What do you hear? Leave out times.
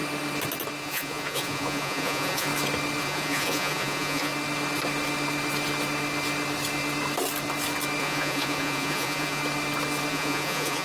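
Scattered light clicks and knocks of kitchen prep, with a cup, a glass dish and a knife on a plastic cutting board, over a steady electrical hum.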